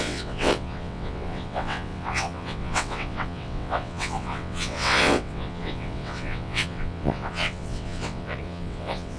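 Close-miked mouth sounds of eating soft braised pork belly: repeated biting and wet chewing with many short smacking clicks, and one longer, louder wet sound about five seconds in.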